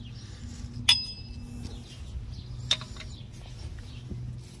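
Two sharp metallic clinks with a short ringing after each, about a second in and again near three seconds, from metal parts and tools handled at the truck's front hub, over a low steady hum.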